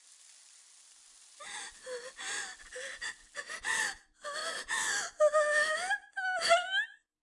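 A faint hiss, then a woman gasping in short, broken bursts and breaking into high wails that rise in pitch, a sound of anguish.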